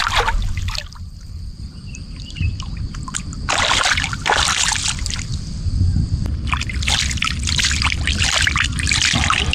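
A hooked hampala barb thrashing in shallow water at the shoreline, splashing in bursts: at the very start, about three to four seconds in, and repeatedly over the last few seconds.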